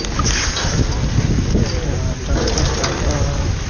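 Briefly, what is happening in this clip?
People's voices talking and exclaiming over a steady low rumble of wind on the microphone. The loudest stretch of voices.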